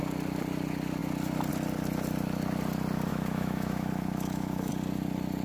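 Small petrol engine of a 2-inch suction dredge running steadily at one speed, with water rushing through the dredge's sluice box.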